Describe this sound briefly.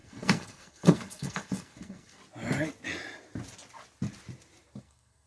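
Irregular knocks, creaks and scuffs of someone climbing down through a derelict wooden building and stepping over loose boards and debris.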